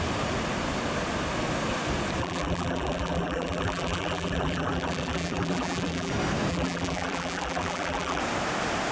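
Rough sea surf breaking on the shore, mixed with wind, as a steady rushing noise; the noise shifts slightly about six and a half seconds in.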